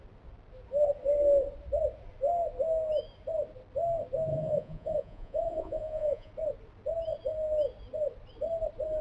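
A dove cooing in a quick, steady series of low short and drawn-out notes, starting about half a second in. A few faint, high chirps from a smaller bird come in between the coos.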